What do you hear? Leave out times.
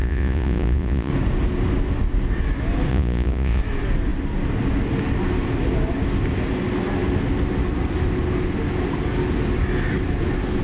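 Trolleybus at a stop giving out a steady electrical hum over street noise, with a strong, steady low rumble underneath.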